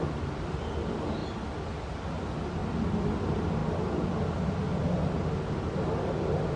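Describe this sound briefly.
Steady low outdoor rumble that swells and eases slowly, with no distinct events standing out.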